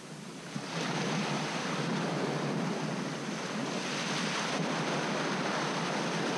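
Small surf waves washing onto a sandy beach, with wind on the microphone; the wash swells louder about half a second in.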